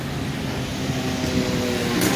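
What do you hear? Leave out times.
A motor vehicle's engine running nearby over steady street traffic noise.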